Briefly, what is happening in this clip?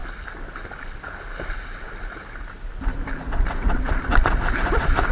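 A horse's hooves splashing and sloshing through a water-logged, muddy track, with scattered small knocks.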